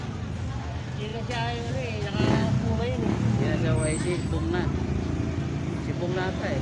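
Voices talking in the background over a steady low rumble of street traffic.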